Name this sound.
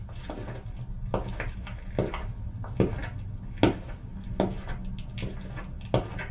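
footsteps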